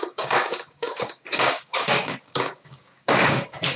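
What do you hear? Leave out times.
Hands opening a sealed box of 2011-12 Upper Deck The Cup hockey cards: irregular crinkling and rustling of the wrapping and packaging, with knocks as the box, lid and cards are handled on a glass counter.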